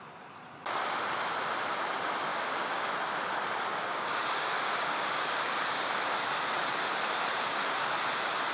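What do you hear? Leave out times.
Steady outdoor background noise with a few short, faint high bird chirps.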